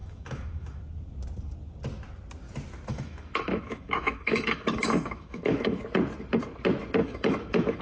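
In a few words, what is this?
ratchet wrench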